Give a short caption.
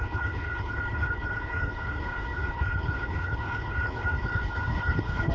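Diesel locomotive horn on CP 8051, the lead unit of an approaching freight train, sounding two long blasts.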